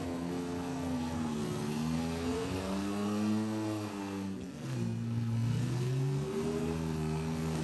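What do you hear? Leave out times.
Demolition derby SUV and truck engines revving hard and dropping back again and again as the vehicles push and ram each other, over a steady hiss of exhaust and spinning tyres.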